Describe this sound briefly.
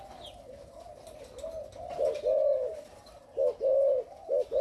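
Spotted doves cooing.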